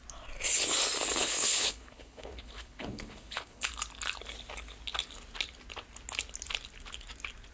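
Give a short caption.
Close-miked eating of a mouthful of thick rose-sauce spaghetti.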